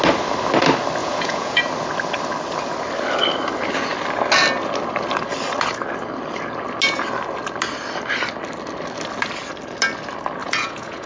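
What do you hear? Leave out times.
Blended pepper and tomato mix frying in hot oil in an enamelled cast-iron pot, a steady sizzle. A metal spoon stirring it knocks and clinks against the pot many times, and these clinks are the loudest sounds.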